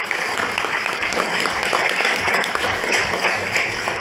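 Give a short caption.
Audience applauding.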